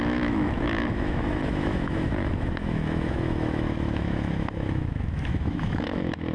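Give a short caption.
Sport quad's engine, heard up close on board, revving up and down hard as it is ridden over rough ground, its pitch climbing and dropping again and again.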